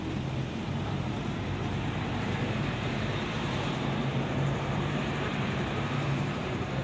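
Diesel engine of a double-decker bus running as it drives past close by, a steady engine note over street traffic noise, a little louder midway as the bus passes.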